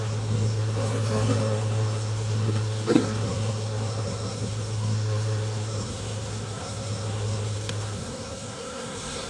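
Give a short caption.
Honeybees buzzing as they fly around an opened top-bar hive.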